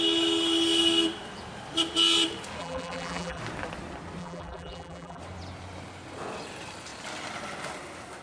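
Vehicle horn honking: one long blast of about a second and a half, then a quick double toot, over the steady noise of street traffic.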